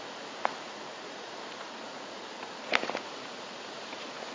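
Heavy tropical-storm rain falling steadily on trees. A few sharp close taps cut through it: one about half a second in, a quick cluster near three seconds, and one just before the end.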